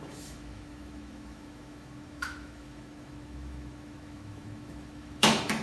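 Finger-on-finger chest percussion, a pleximeter finger struck on the chest wall: one short tap about halfway through, then a quick run of about three louder taps near the end. The percussion runs along the fifth intercostal space toward the heart to find the left border of relative cardiac dullness.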